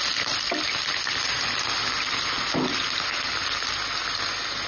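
Sliced onions sizzling in hot oil in a pan, the sizzle slowly dying down as the oil cools around them, with a few light knocks.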